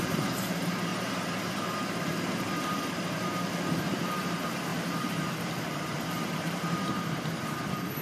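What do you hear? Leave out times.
Forklift engine running steadily under load, a low even drone, as it tows a helicopter on a tow bar.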